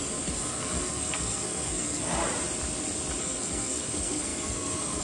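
TIG welding arc on a 6-inch stainless steel pipe root pass at 180 amps: a steady hiss and buzz, with a short crackle about two and a half seconds in.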